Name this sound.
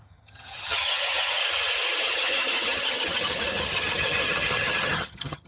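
ice auger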